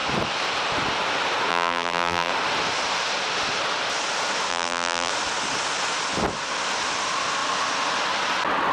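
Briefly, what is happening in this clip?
Hurricane-force wind blowing hard through trees and buffeting the microphone in a loud, steady rush.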